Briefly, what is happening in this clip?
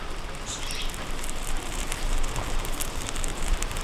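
Melted butter sizzling and crackling in a hot non-stick frying pan as slices of white bread are laid in to toast.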